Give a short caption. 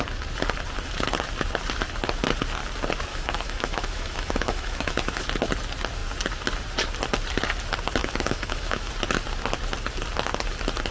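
Rain on an umbrella: a steady patter with many single drops tapping on the canopy at irregular intervals.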